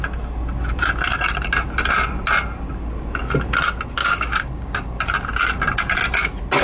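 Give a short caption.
Toy ambulances clicking and clattering as they are picked up from a cardboard box and handled, with scrapes against the cardboard.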